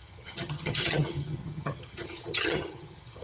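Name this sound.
floor jack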